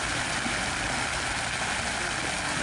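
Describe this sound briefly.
Illuminated pond fountains, their many vertical water jets falling back onto the water in a steady, even rush of splashing.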